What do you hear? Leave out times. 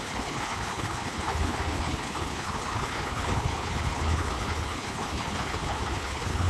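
Water jets of a large multimedia fountain spraying and splashing back into the pond, a steady rush of water under a low, uneven rumble.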